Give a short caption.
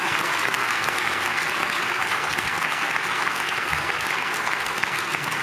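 An audience in a hall applauding steadily: many people clapping at once, a dense even patter that carries on without a break.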